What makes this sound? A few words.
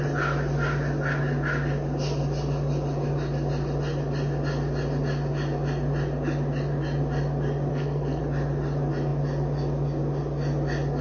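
breathing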